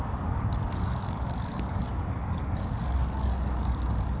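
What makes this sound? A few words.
background noise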